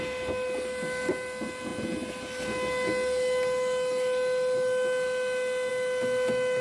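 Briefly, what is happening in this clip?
Vacuum cleaner running with a steady high whine and hiss as its hose sucks dirt out of a car's floor and door sill.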